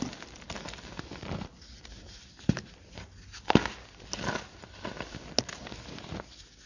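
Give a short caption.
Dried baking soda reforms, set hard after drying for over a week, crunched and crumbled by hand: sharp cracks at irregular intervals with softer crumbling and powder rustling between them.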